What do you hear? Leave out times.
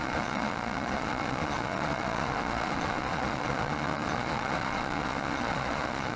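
Inside a 2018 Nova Bus LFS diesel city bus under way: steady engine, drivetrain and road noise, with a faint high whine held at one pitch.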